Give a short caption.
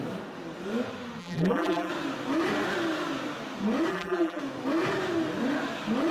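Porsche 911 GT3 RS flat-six with a loud Cup exhaust, accelerating hard with its revs climbing and dropping sharply at each upshift, again and again.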